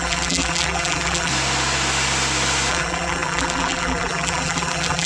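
Marine Travelift boat hoist's engine running with a steady drone as the lift carries a sailboat in its slings.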